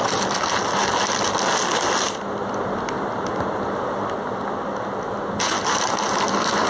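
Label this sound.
plastic packaging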